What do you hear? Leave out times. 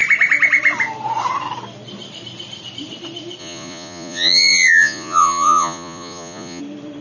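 Caged black-throated laughingthrush calling. It gives two short rising notes.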